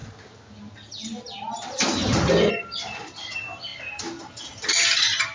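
Flock of budgerigars chirping and chattering with short high calls, with a brief rustling burst about one and a half seconds in and a louder cluster of calls near the end.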